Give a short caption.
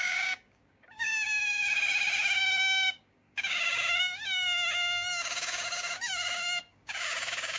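Sheep and lambs bleating, several long bleats.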